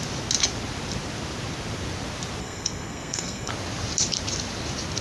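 Scattered faint clicks and taps of a cheap metal pocket multi-tool being handled as its can opener is prised out, with a sharper click about four seconds in.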